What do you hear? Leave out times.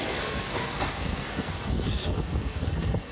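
Indian Railways express passenger coaches passing close at high speed, wheels clattering over the rail joints with a rush of air.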